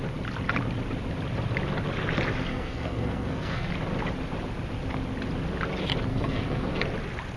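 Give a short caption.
Wind buffeting the microphone and water splashing and slapping against the hull of a small boat at sea, with a faint low steady hum underneath.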